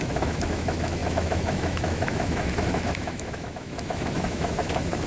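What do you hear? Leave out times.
Heavy rain pelting a car during a storm, heard from inside.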